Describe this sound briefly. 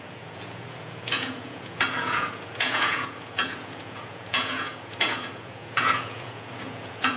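Steel spoon scraping across a flat iron tawa, stirring whole cumin, fennel and coriander seeds as they dry-roast. The seeds rattle with each stroke.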